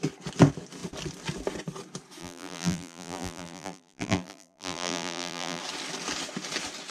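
Plastic wrap and packing tape crackling as a cardboard parcel is cut open with a pocket knife, with a sharp knock under half a second in. After a short break about three and a half seconds in, crumpled paper packing rustles steadily as hands dig through it.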